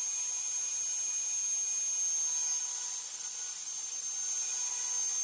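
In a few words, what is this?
CNC router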